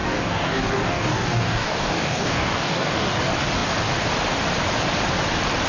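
Rushing water of a rocky creek cascade, a steady loud rush with no let-up; its deep rumble drops away just before the end.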